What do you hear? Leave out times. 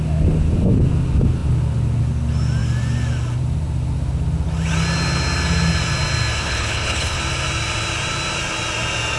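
Ryobi power drill running in long runs with a steady high whine, working on 2x4 boards to join them.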